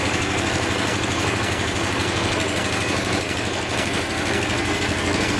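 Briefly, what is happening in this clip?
Engine of a water-well boring rig running steadily while it drills a water bore.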